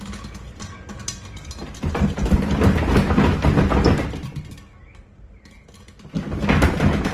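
Popcorn popping fast in an Instant Pot's steel insert under an upturned glass bowl, with the pot being shaken. The pops come in two dense spells, one about two seconds in and one near the end, with a lull of about a second between them.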